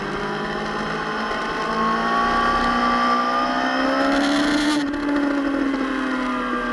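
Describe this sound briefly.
Suzuki GSX-R600 K7 inline-four sport bike engine heard onboard at high revs. Its pitch rises and falls with the throttle and changes abruptly a few times, over steady wind rush.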